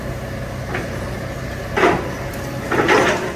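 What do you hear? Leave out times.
A New Holland hydraulic excavator's diesel engine running steadily during building demolition.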